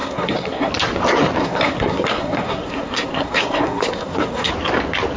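Close-up eating sounds of people eating by hand: chewing, biting and lip smacking, heard as a steady run of short clicks.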